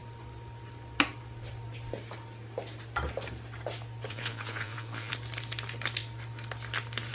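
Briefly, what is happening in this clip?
Handling noises in a kitchen: a few sharp knocks.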